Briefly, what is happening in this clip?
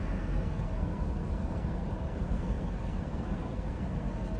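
Car engine and tyre noise heard from inside the cabin while driving, the engine pitch rising and falling several times as the car speeds up and slows.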